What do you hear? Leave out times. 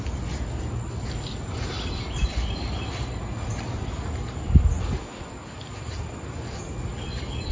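Outdoor ambience on a phone microphone.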